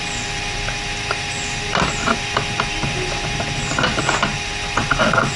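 Hard plastic puzzle blocks clicking and knocking against each other as a piece is tried in place on the pyramid: one sharp clack about one and a half seconds in, then scattered lighter clicks and a quick run of them near the end.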